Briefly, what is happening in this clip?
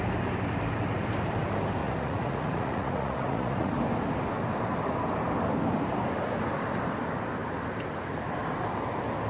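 Road traffic passing on a wet street, a steady rumble of vehicles and tyres with a low hum underneath.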